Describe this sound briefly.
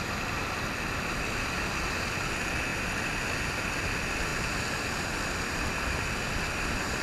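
Steady rushing of a trout stream's rapids, water pouring white over rock.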